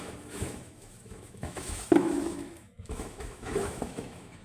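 Plastic bags rustling and crinkling as plastic-wrapped storage containers are pulled out of a cardboard parcel, with the box scraping and a knock a little over two seconds in.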